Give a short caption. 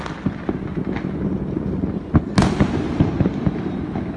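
Fireworks going off: scattered sharp single bangs.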